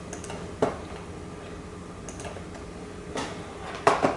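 A few faint, scattered small clicks and taps, the sharpest about a second in and two more close together near the end, over a quiet room background.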